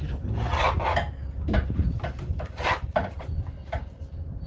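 Scraping and rubbing inside a car's front wheel well: a few irregular rasping strokes, the longest about a second in, as the front fender of a VW Beetle is being unbolted.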